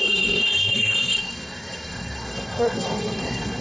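A loud, steady horn blast that cuts off suddenly about one and a half seconds in, followed by quieter crowd chatter.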